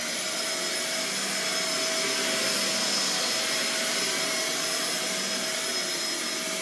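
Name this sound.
vacuum cleaner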